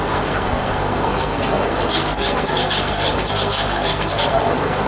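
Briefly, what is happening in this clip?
Steady hum and hiss of aquarium air and filter equipment.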